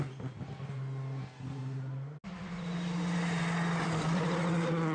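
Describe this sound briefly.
Citroën C3 Rally2 rally car driven flat out past the roadside in several separate passes, its turbocharged four-cylinder engine climbing in pitch and dropping sharply at each gear change. There is brief tyre squeal in the corners.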